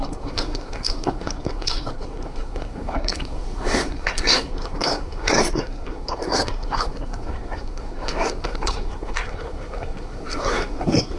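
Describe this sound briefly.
Someone biting into and chewing a soft cocoa-dusted chocolate mochi with mango filling, close to the microphone, with many short, irregular mouth clicks and smacks.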